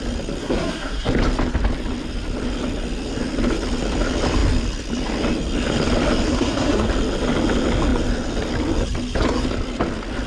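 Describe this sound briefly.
Yeti SB140 full-suspension mountain bike riding down a rough dirt and rock trail: tyres rumbling over the ground, with frequent sharp knocks and rattles as it hits rocks and bumps, and a steady low rumble of wind on the handlebar camera's microphone.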